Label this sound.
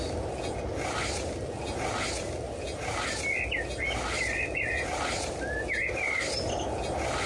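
hoe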